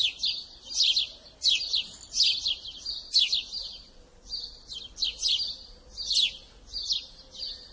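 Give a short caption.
House sparrow chirping.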